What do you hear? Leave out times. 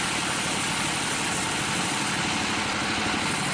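Bandsaw mill running steadily as its blade cuts lengthwise through a teak log: a constant loud machine noise with no pauses.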